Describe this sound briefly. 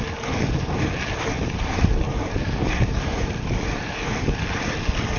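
Wind buffeting the microphone of a mountain bike being ridden, with the rumble of tyres on the trail and frequent small rattles and knocks from the bike.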